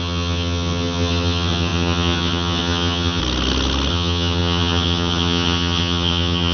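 Ford TW25 tractor's turbocharged six-cylinder diesel running steadily under heavy load while pulling a mounted plough through wet, heavy ground; it is purring along, pulling nicely, with a slight dip and recovery in engine pitch midway.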